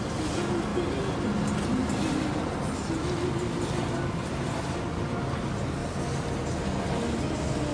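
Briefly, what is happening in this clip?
Motor boat under way: its engine running at a steady drone, mixed with steady rushing wind and water noise.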